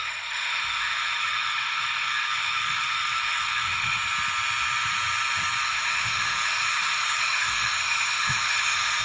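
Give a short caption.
HO-scale model diesel locomotive's electric motor and gears whining steadily as it pulls a passenger train along the layout, several high tones over a hiss.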